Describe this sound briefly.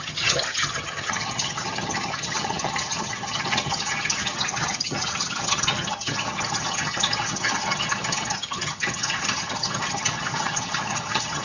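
Thin stream of water running steadily from a kitchen tap and splashing into a stainless-steel sink, with a couple of faint knocks.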